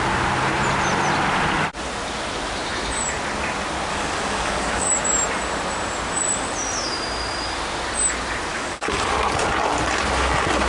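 Outdoor ambience in three cut-together parts: first a steady low hum with hiss, then a quieter stretch with a few short, high bird chirps and whistles, then, near the end, louder footsteps on a snow-dusted path.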